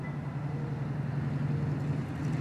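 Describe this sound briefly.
1950 Ford Super Deluxe woodie's flathead V8 running as the car drives slowly around on grass.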